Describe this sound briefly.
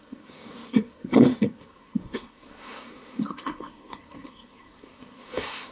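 Damp sponge wiping underglaze off a bisque-fired ceramic piece, heard as a few short rubbing and handling noises with quiet gaps between.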